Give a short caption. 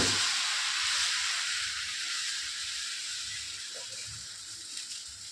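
Steel utensils clinking and scraping against a dosa tawa.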